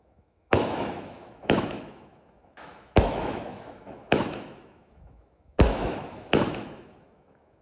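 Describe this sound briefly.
Bright Star 'Traffic Jam' BS8041 500-gram fireworks cake firing shot after shot.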